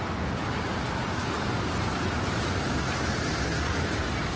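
City street traffic: cars and vans running along the road, a steady rumble of engines and tyres.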